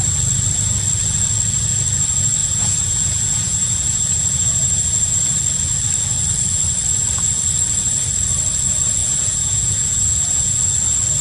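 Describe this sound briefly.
Steady, high-pitched drone of an insect chorus.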